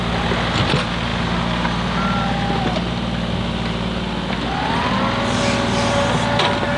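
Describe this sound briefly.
A Kubota U35 mini excavator and a John Deere compact tractor running at work together, their diesel engines making a steady drone.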